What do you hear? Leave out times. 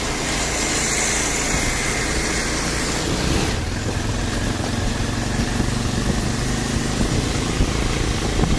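Motorcycle engine running steadily while riding along a rough dirt track.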